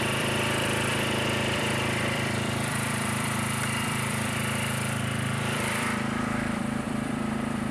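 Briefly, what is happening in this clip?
Murray lawn mower's engine running steadily while bagging leaves.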